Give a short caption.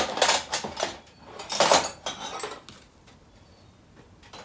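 Small metal hand tools and fasteners (spanners, nuts, screws) clinking and rattling against each other and a steel cabinet panel while being handled.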